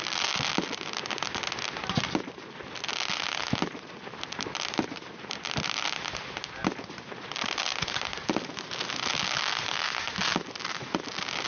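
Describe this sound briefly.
Fireworks display going off: a rapid, irregular run of sharp bangs and pops.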